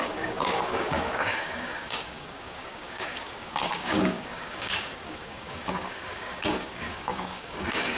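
Wax candles being snapped into small pieces by hand: about a dozen sharp, irregular clicks and snaps.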